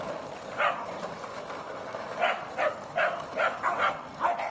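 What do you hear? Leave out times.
A pack of small terriers yapping in short, high barks, often several in quick succession, over a steady rolling noise from a wheeled plastic trolley being dragged round on concrete.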